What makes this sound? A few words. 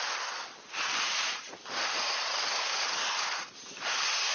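skis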